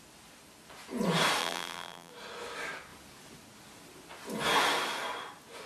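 A man's heavy breathing under effort during barbell squats. Twice, a hard exhale with a short grunt at its start is followed by a shorter, quieter breath, about three seconds per repetition.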